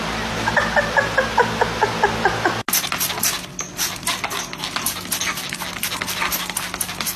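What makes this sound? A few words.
dog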